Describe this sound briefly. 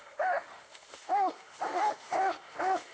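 Several Treeing Walker coonhounds barking treed at the base of a tree.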